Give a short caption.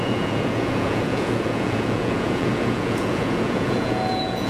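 R160 subway car heard from inside while it rides along: a steady rumble of wheels on rail with a low motor hum.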